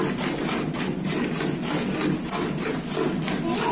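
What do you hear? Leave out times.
Cow being milked by hand: milk squirts into a stainless steel bucket that is already part full of milk, in a steady rhythm of short spurts as the hands pull the teats in turn.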